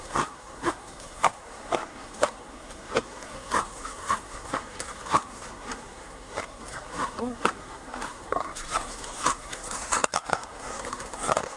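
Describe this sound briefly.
Freezer frost being scraped off by hand and bitten and chewed: a dense run of crisp crunching and crackling, with a few louder bites.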